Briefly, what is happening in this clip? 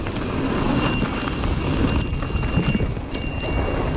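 Santa Cruz Heckler mountain bike descending a rough dirt and gravel trail at speed: tyres rolling over stones and the bike rattling and clattering over the bumps.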